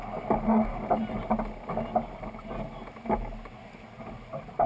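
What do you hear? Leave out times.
Dufour 45e sailing yacht under way with its crew working on deck.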